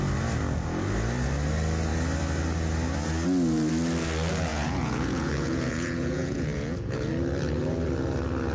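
Dirt bike engines revving hard, then accelerating away, the pitch rising and dropping again and again as the bikes pull through the gears.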